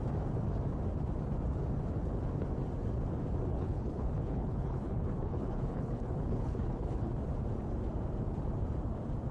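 Space Shuttle rocket exhaust during ascent, from its solid rocket boosters and main engines: a steady low rumble with little high end.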